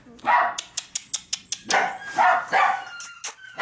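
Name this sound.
puppy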